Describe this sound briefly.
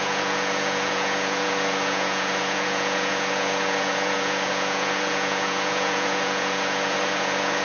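Steady hiss with a constant electrical hum of several tones, unchanging throughout: the room tone and recorder noise of a quiet, unoccupied room.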